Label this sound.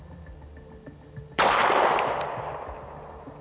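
pistol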